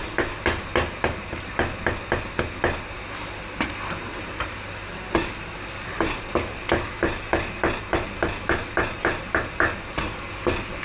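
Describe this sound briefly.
Wooden spatula stirring thick, sticky ube glutinous rice (biko) in a nonstick pan.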